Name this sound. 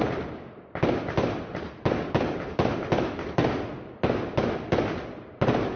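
fireworks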